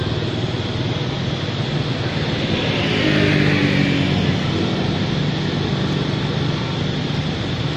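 Steady engine hum of motor traffic, with one vehicle growing louder and passing closest about three and a half seconds in, then fading back to the hum.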